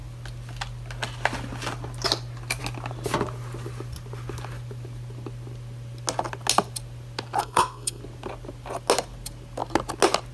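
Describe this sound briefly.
A cardboard toy box and its packaging being handled.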